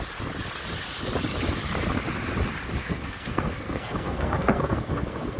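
Sea waves breaking and washing over a rocky pebble shore, with gusty wind blowing on the microphone.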